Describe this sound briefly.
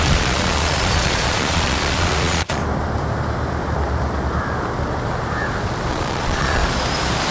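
Steady rain falling on dense foliage, an even hiss.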